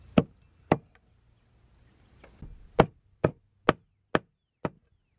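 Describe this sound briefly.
A blade chopping on a wooden board.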